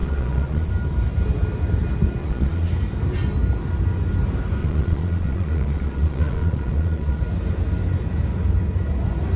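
Freight train of covered hopper cars rolling past at a grade crossing: a steady, loud rumble of steel wheels on the rails, with faint steady high-pitched tones above it.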